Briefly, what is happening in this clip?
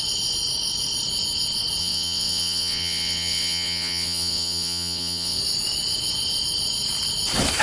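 Steady chorus of rainforest insects: several high, shrill tones held without a break.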